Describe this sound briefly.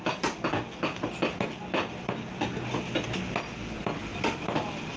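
Butcher's knife striking beef on a wooden chopping block made from a tree-trunk section.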